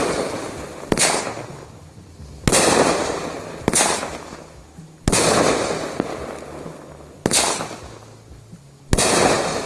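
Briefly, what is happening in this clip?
Consumer aerial fireworks bursting.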